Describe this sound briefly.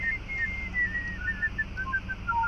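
A person whistling a tune in short clear notes, inside a moving car.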